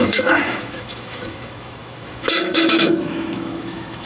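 Steel parts of an offset smoker being knocked or handled: a metal clink just after the start, then a louder metal knock about two and a half seconds in that leaves the steel ringing with a steady tone for over a second.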